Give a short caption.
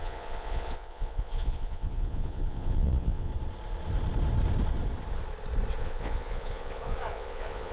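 A crane's engine running steadily at a constant speed, with wind rumbling on the microphone.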